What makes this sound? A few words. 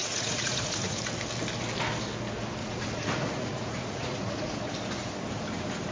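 kitchen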